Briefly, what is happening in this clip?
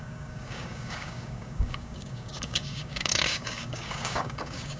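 Paper sheets being handled and slid across a tabletop: scattered rustles and light taps.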